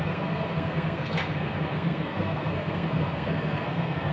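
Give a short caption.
A steady mechanical drone: a low hum under an even rushing noise that holds unchanged.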